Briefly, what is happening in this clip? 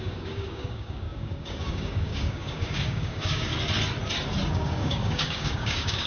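Street traffic: a steady low rumble of vehicles on the road close by.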